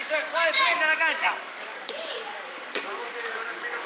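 Two sharp thuds of a football being kicked, a little under a second apart, after a burst of shouting voices.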